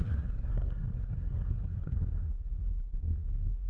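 Burnout car's engine running, heard from inside the cab as a loud low rumble with wind buffeting the microphone; the higher-pitched part of the noise dies away about two and a half seconds in.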